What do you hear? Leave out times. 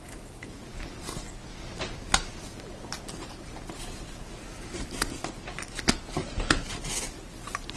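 Hand cutters snipping and prying at the crimped metal casing of a welder's bimetallic thermal cutout: an irregular run of sharp clicks and snaps, with a few louder snaps.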